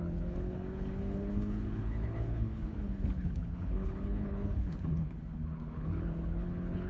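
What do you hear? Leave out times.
Scion FR-S's flat-four engine, heard from inside the cabin, revving up and down as the car is driven hard through a cone course.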